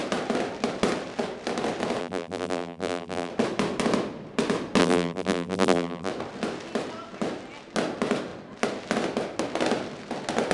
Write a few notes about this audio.
Anniversary of the Vision of Saint Pelagia. Fireworks during the Holy Procession recorded by the soundscape team of EKPA university for for KINONO Tinos Art Gathering. Recording Equipment:Zoom Q2HD